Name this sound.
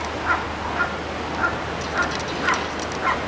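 gull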